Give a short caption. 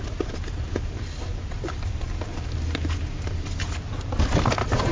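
Shopping items and bags knocking and rustling as they are lifted from a cart and loaded into a car, over a low steady rumble.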